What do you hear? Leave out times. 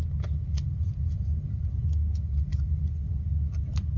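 Origami paper crinkling and crackling as hands fold and pinch it into shape: scattered sharp ticks and crackles over a steady low rumble.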